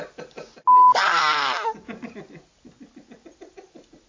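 A short, loud censor bleep, a single steady beep about a second in, over a man's outburst. Then men laughing hard, the laughter trailing off into quick, rhythmic chuckles.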